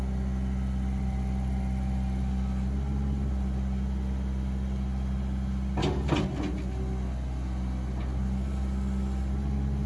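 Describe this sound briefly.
Case SR175 skid steer's diesel engine running steadily.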